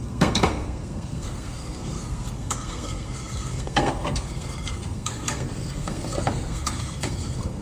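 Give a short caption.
Chopped onion and garlic sizzling in butter and olive oil in a stainless steel frying pan, sautéed as the base of a bolognese ragù. A metal utensil stirs them, clinking and scraping against the pan about half a dozen times.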